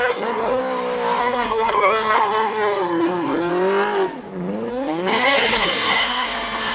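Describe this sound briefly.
Ferrari V8 in a Toyota GT86 drift car, revving hard mid-drift with its pitch swinging up and down as the throttle is worked, over the screech of spinning rear tyres.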